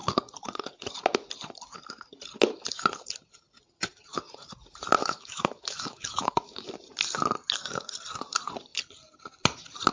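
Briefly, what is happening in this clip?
A person biting and chewing a dry, crunchy food close to a lapel microphone: dense, irregular crackling crunches with wet mouth sounds between bites.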